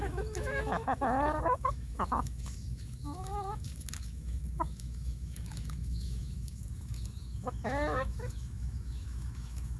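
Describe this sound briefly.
Domestic chickens clucking and calling in short scattered bouts as they crowd round to peck at corn, over a steady low rumble.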